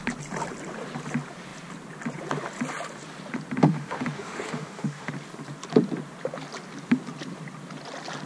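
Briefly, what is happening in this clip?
Canoe paddle strokes through calm water: irregular dips and splashes of the blade, with light knocks and drips between strokes.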